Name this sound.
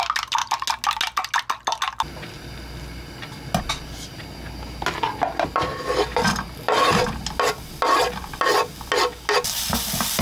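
kitchen cooking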